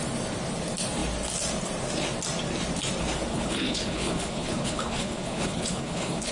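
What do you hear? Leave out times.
Eating by hand: scattered small wet clicks and squishes of fingers mixing rice with fish curry on a steel plate, along with chewing.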